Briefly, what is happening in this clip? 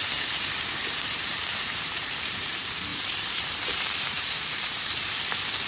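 Beef steaks and sliced garlic sizzling in oil in a frying pan, a steady hiss with a few light clicks.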